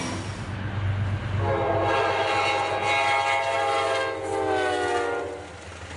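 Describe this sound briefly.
Approaching train locomotives rumbling steadily.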